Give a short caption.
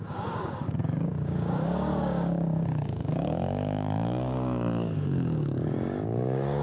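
Gas dirt bike engines.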